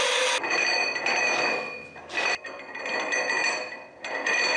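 Cordless die grinder with a burr grinding a stainless steel weld, stopping about half a second in. After that, stainless steel parts ring and clink, with two short louder metal scrapes, one in the middle and one near the end.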